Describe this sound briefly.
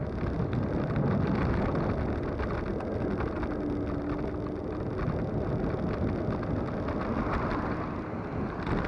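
Superpedestrian electric scooter riding along a road: a steady rush of wind and road noise, broken all the way through by many sharp knocks and rattles.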